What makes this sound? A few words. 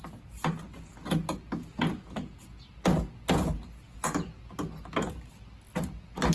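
hammer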